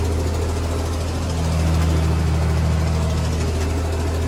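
Tractor engine running steadily as the tractor drives across a field, heard from inside the cab as a constant low hum.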